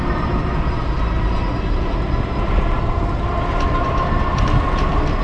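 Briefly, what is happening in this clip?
Wind rushing over the microphone and tyre noise from a Magnum Metro X e-bike riding on a paved trail.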